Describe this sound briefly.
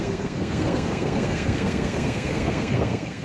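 Wind rushing over the microphone of a moving motor scooter, with the scooter's engine and road noise underneath.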